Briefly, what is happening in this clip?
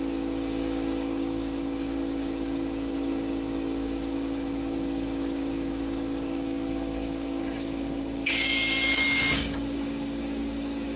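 Steady machine hum with several low, constant tones.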